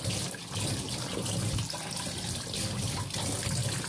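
Tap water running into a kitchen sink and splashing over hands as they wash a plastic bag, dipping briefly near the end.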